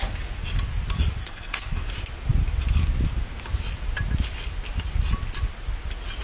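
Irregular light metal clicks and clinks as a C-clamp's screw and sliding handle are turned to press a disc-brake caliper piston back into its bore, over low rumbling and thumping handling noise.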